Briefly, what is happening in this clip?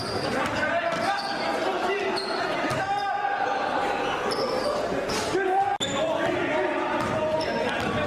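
Live basketball game sound in a gymnasium: a basketball dribbled and bouncing on the court floor, with indistinct voices of players and spectators echoing around the hall.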